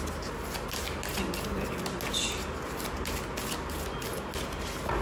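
An oracle card deck being shuffled by hand: a run of quick, irregular light card clicks and flicks, a little louder near the end.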